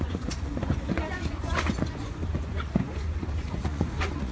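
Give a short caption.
Hoofbeats of a horse cantering on arena sand, a run of irregular soft thuds, with people talking in the background.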